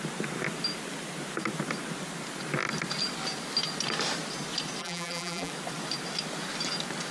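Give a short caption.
Climbing rack gear clinking.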